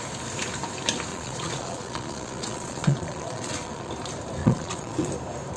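Spatula stirring milk into a thick, wet korma sauce in a ceramic-coated wok: a faint wet sloshing, with a few light knocks of the spatula against the pan.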